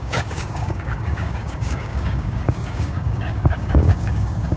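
Staffordshire bull terriers panting as they play, with brief rustles of dry hay and a few short knocks.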